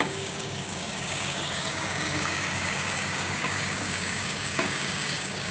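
Water poured from a glass into a pan of hot, oil-fried spice masala: a steady sizzling and splashing as the liquid hits the hot oil, with a few faint clicks.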